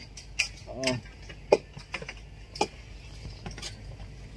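Scattered clinks and knocks from manual construction work, about half a dozen spread irregularly over a few seconds, with a brief distant voice about a second in.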